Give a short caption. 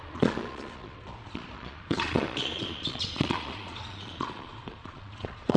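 Tennis rally.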